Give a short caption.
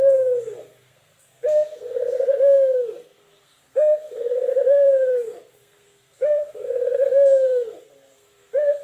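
Male ringneck dove (local puter) cooing over and over.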